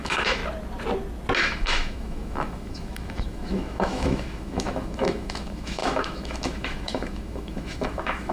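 Tarot and oracle card decks being handled and set down: cards sliding and tapping against each other in a series of short, irregular swishes and clicks, the loudest a pair about a second in.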